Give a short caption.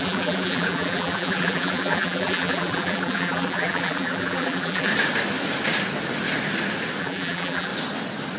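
Heavy hail pelting down with rain: a dense, steady hiss of falling ice and water, peppered with many sharp clicks of individual hailstones striking the ground and plants.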